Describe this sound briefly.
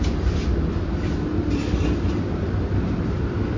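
A kitchen exhaust hood fan runs with a steady rumbling hum and a faint steady tone. A few light clicks of pots and utensils come through it.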